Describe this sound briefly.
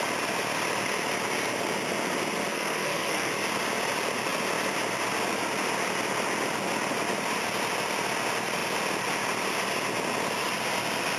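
Light aircraft engine and propeller running steadily, heard from inside the cabin on final approach.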